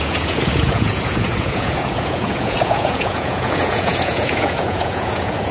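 Steady rush of moving water, an even wash with no break.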